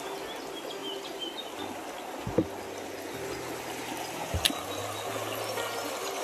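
Shallow, rocky forest river rushing steadily over stones, with two knocks about a third and two-thirds of the way in.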